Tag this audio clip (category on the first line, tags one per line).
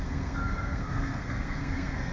Soundscapes > Nature
data-to-sound
modified-soundscape
sound-installation
alice-holt-forest
Dendrophone
raspberry-pi
weather-data
field-recording
soundscape
artistic-intervention
nature
phenological-recording
natural-soundscape